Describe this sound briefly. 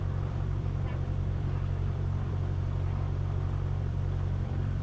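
Single-engine light aircraft's engine and propeller heard from inside the cabin, running steadily at low taxi power after landing: a constant low drone.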